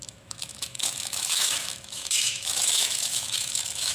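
Thin clear plastic bag crinkling as it is pulled open by hand, in a few irregular bursts of rustling.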